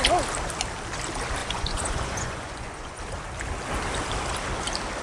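Shallow seawater sloshing and swirling around legs wading through it, faint and fairly even, with a small splash just after the start.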